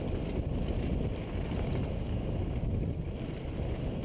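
Wind buffeting a helmet-mounted camera microphone, mixed with the rumble of a downhill mountain bike running fast over a dirt trail: a loud, steady low noise full of small jolts.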